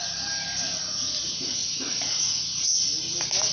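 Outdoor ambience of a steady, high insect drone with occasional chirps, under a faint steady low hum. About three and a half seconds in come three sharp clicks in quick succession.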